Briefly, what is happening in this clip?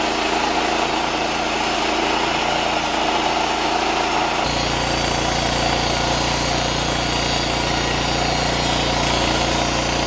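Norwood LumberMate LM29 portable bandsaw mill running, its engine driving the band blade through a log in a steady mechanical drone.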